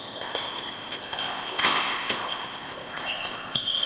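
Badminton rally: sharp cracks of rackets hitting the shuttlecock, the loudest about three and a half seconds in and another about one and a half seconds in, with court shoes squeaking briefly on the floor.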